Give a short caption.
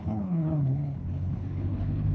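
Modified cars driving off one after another, engines accelerating with the note rising in pitch.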